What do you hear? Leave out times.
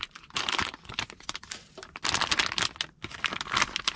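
Plastic hot pot seasoning packet crinkling and tearing as it is opened and handled.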